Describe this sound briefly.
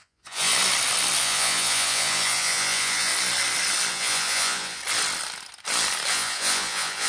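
Yato cordless electric ratchet running under power on an engine bolt, its motor and gearhead whirring steadily.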